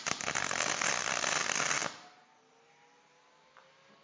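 MIG welding arc on rusty, twice-painted steel pipe: a few stuttering cracks as the arc strikes, then a steady crackling sizzle for about two seconds that cuts off suddenly. A faint rising whine follows.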